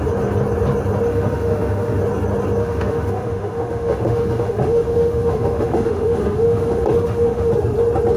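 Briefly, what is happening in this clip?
Breville Custom Loaf Pro bread maker kneading dough on its dough cycle: the kneading motor runs with a steady hum over a low, uneven rumble as the paddle works the dough ball around the pan.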